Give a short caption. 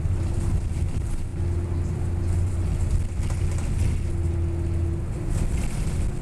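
Green minibus engine running while it drives, heard from inside the passenger cabin: a loud, steady low drone whose pitch wavers slightly as it pulls. Brief rattles and clicks come from the cabin and the road.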